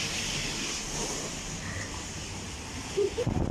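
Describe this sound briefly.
Rustling and rubbing of an inflatable dinosaur costume's fabric as the wearer walks, over a steady hiss, with a few dull thumps.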